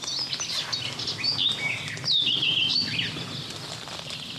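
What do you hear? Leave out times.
Songbirds chirping and singing, with the rustling, brushing and occasional knocks of people crawling through thick undergrowth in field gear.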